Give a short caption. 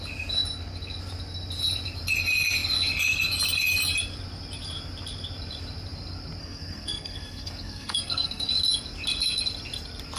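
Dance leg bells (contest bells, sleigh-type bells on a strap) jingling in irregular bursts as they are handled and tied onto the leg.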